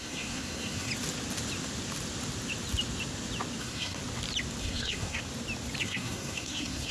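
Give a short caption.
Young chickens calling as they forage: scattered short, high falling chirps, faint overall, over a faint steady low hum.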